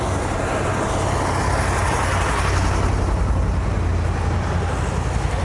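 Road traffic on a village street: a motor vehicle's engine and tyres making a loud, steady low rumble that swells a little in the middle.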